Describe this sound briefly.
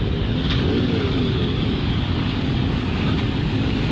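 A column of many motorcycles running past together, several engines revving up and down over one another.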